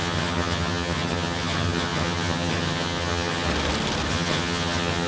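Heavy rain hitting the windshield and roof of a moving Honda Civic, heard inside the cabin as a steady hiss over a constant low road and engine rumble.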